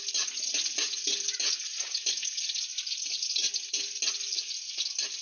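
Sliced onion and garlic sizzling in oil in a metal wok as they brown. A metal spatula scrapes and taps the pan about three times a second, each stroke ringing briefly, and the stirring stops shortly before the end while the sizzling goes on.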